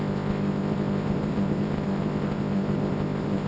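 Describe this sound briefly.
Electric motor and propeller of an E-flite Apprentice RC plane, heard from a camera on board in flight: a steady, unchanging hum over a haze of rushing air.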